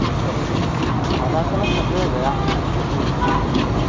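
Busy street noise: a steady traffic rumble with indistinct voices of people talking around it, and a brief high tone about halfway through.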